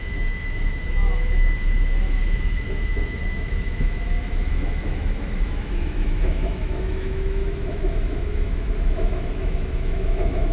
橋頭區, Kaohsiung City - Red Line (KMRT)
from Metropolitan Park station to Ciaotou Sugar Refinery station
Qiaotou District, Kaohsiung City, Taiwan, May 2014